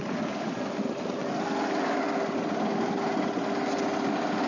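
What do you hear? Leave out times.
A motor engine running steadily under a heavy rushing noise.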